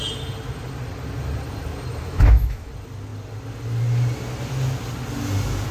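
A door bangs shut once with a heavy thud about two seconds in, over a steady low rumble.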